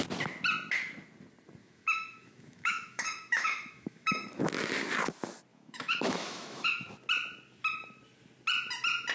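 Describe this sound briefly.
A puppy chewing a squeaky toy, setting off many short, high squeaks in quick runs, with louder scuffing and chewing noises in between.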